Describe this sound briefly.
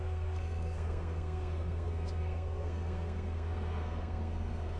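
Kubota SVL75-2 compact track loader's diesel engine running steadily under work, a strong low drone with faint wavering whines above it.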